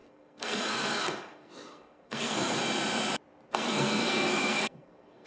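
Cordless drill boring into plywood in four short runs. Each run opens with a quick rising whine as the motor spins up, then holds steady. The first run winds down slowly and the other three stop abruptly.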